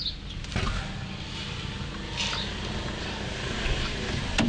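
1965 Chevrolet Impala's engine idling with a steady low rumble, heard from inside the cabin. Two sharp knocks cut across it, one about half a second in and a louder one near the end.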